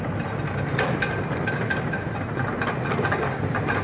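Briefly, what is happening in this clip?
Hydraulic excavator working fill soil: its diesel engine running steadily, with frequent short metallic clanks and knocks from the machine.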